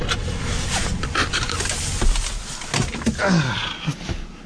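Clicks and knocks of a person shifting and climbing out of a pickup truck's cab, over a low rumble that fades out. One sharp knock about three seconds in, followed by a brief voice sound.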